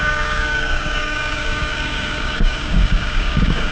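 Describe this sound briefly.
KDS Agile 7.2 radio-controlled helicopter spooling up.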